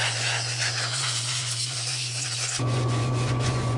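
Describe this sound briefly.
A die grinder whining, its pitch rising and falling as it grinds the plastic inside a headlight housing.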